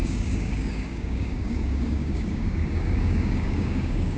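Diesel-electric locomotive running light engine (no train behind it), its diesel engine a steady low rumble that grows slightly louder as it approaches.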